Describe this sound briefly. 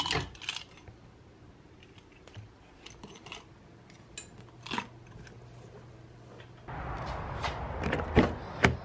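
Car keys jangling and a run of clicks and knocks.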